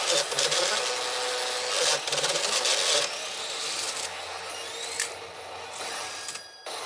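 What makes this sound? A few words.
pachinko machine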